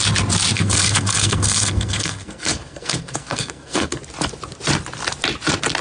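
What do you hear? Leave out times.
Hands poking and pressing slime, making crackly clicks and pops.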